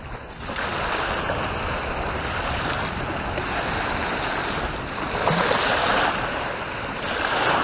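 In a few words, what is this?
ocean waves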